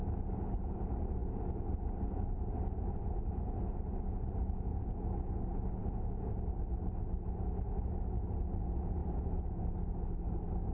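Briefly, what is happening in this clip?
Car driving at highway speed, heard from inside the cabin: a steady low rumble of engine and tyre noise with a constant low hum.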